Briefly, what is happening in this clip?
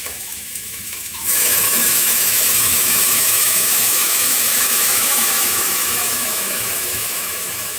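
Ground spinach paste hitting hot oil and sautéed onions in an aluminium pot.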